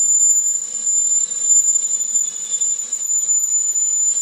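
Metal lathe drilling a 1-inch hole into stainless steel under flowing liquid coolant: a steady hiss of cutting and coolant with a constant high-pitched whine.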